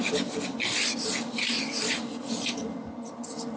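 A quick series of short, scratchy rubbing strokes, about a dozen, dying away about three seconds in.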